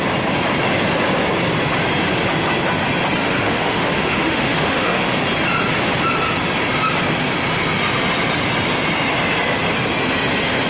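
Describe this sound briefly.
Norfolk Southern covered hopper cars of a long freight train rolling past close by: a steady, loud noise of steel wheels running on the rails.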